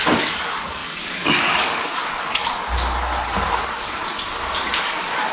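Water spraying from a hose in several fine jets onto a dog's head and splashing on a tiled floor, a steady hiss. A brief low rumble comes about three seconds in.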